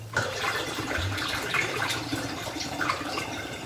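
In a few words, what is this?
pouring water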